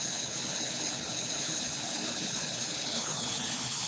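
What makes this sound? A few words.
turbine engine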